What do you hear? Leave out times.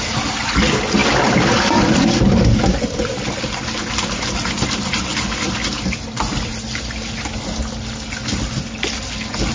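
Kitchen tap running onto noodles in a stainless steel mesh colander in a steel sink as they are rubbed and rinsed by hand.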